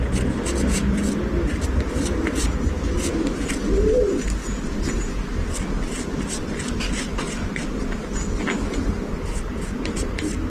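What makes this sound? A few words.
bottle nozzle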